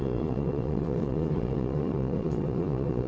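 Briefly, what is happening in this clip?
Airbus A321-231 cabin noise in flight: a steady, even rush of airflow and engine noise, heaviest low down, with a faint high tone now and then and a few faint clicks.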